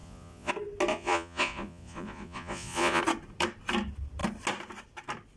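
Hard plastic clicking and knocking as a Dyson cordless vacuum's plastic charging dock is pushed onto its wall-mounted bracket and snapped into place: a quick, irregular string of about a dozen clicks over some five seconds.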